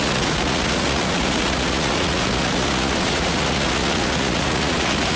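Steady in-flight cabin noise of an MV-22 Osprey tiltrotor with the rear ramp open: a constant rush of wind and engine and rotor noise over a low steady hum.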